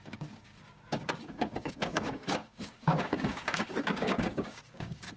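Plastic interior trim panels of a Mustang being handled and pulled free inside the car: a run of irregular clicks, knocks and rustles as the panel and its clips shift.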